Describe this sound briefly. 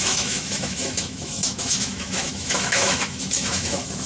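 A sheet of patterned paper being folded by hand, its scored flaps creased back out: irregular crisp rustles and crinkles.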